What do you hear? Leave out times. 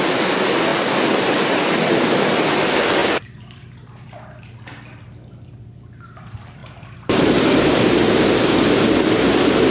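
Steady, loud rush of water churned by whirlpool jets.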